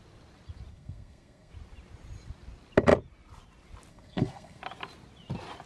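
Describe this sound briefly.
Knocks of a bowl and utensils handled on a wooden table.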